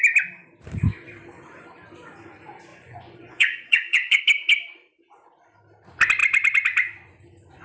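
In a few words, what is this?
bulbul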